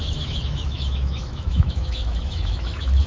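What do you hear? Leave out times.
Small birds chirping faintly and repeatedly over a steady low rumble.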